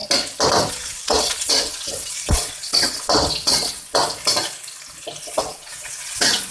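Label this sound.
frying food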